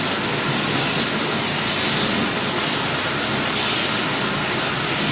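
Kitchen tap running steadily into a plastic sieve of bulgur in a steel sink as the grain is rinsed: an even hiss of water.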